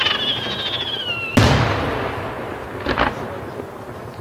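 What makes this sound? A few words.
fireworks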